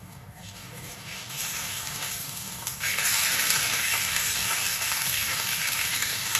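Netted rolls of raw pork frying in hot oil in a grill pan, a steady sizzle that grows clearly louder about two and a half seconds in.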